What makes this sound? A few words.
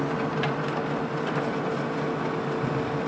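printer scanner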